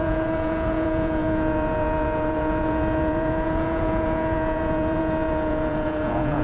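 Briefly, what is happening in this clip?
2023 Kawasaki ZX-6R's 636 cc inline-four engine running under way.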